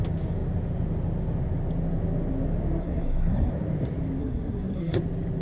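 HGV lorry's diesel engine running steadily at low speed, heard from inside the cab as a low drone, with a single sharp click about five seconds in.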